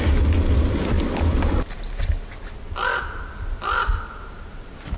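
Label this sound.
bird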